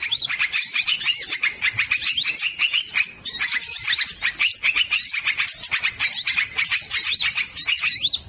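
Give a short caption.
Small-bird lure recording: many small songbirds chirping and twittering at once in a loud, dense, high-pitched chatter that never lets up. It is played to call small birds in to be caught.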